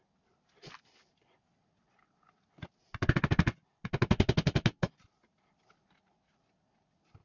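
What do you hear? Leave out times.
Hammer driving nails into 1x4 wood boards, in several bursts of quick, sharp strikes with short pauses between.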